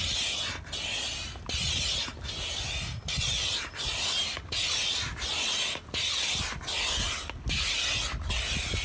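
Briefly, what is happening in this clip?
Itiwit 5.2-litre double-action hand pump inflating an inflatable kayak.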